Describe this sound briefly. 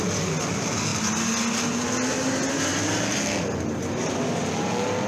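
A pack of historic race cars, led by Ford GT40s and a Shelby Cobra, accelerating away from a standing start as a loud, dense blend of engines.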